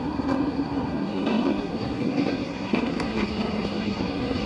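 Steady rushing noise with a low hum underneath and a few faint clicks.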